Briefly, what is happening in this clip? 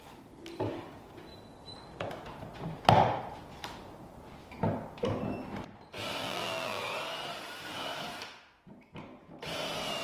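Cordless drill boring pocket holes in plywood stretcher boards clamped in a pocket-hole jig.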